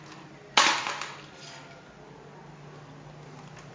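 A sharp clatter of hard plastic parts being handled and knocked together, a little under a second in, fading quickly into faint rustling handling noise.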